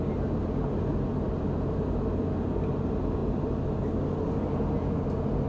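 Steady cabin noise of a Boeing 717-200 in flight, heard inside the cabin from a forward window seat: a low, even rush of airflow and the rear-mounted Rolls-Royce BR715 engines, with a constant hum underneath. A brief steady tone sounds right at the start.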